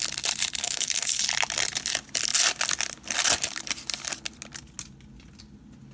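Foil wrapper of a 2017-18 Panini Status basketball card pack crinkling and tearing as it is pulled open, loud for about four seconds. It then goes quiet but for a few faint clicks as the cards are handled.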